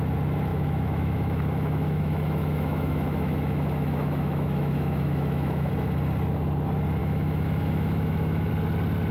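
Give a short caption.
1992 Harley-Davidson Heritage Softail Classic's 1340 cc Evolution V-twin running steadily while the motorcycle is ridden at low speed.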